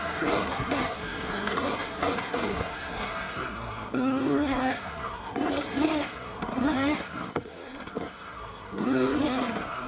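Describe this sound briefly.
Dirt bike engine heard from on the bike, revving up and falling back over and over as the throttle is worked through a tight wooded trail.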